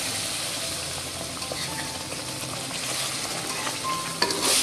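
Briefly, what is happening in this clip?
Whole sarputi (olive barb) fish frying in spiced oil in a karahi, a steady sizzle throughout.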